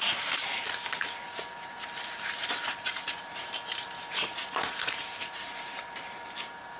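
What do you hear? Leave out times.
Cardboard packaging and paper being handled.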